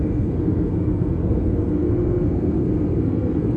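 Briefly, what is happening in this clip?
Airbus A330-300 cabin noise while taxiing.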